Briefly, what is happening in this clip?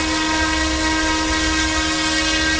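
F09-S UH-60 Black Hawk scale RC helicopter hovering: its electric motor and rotors make a steady high whine that holds one pitch throughout.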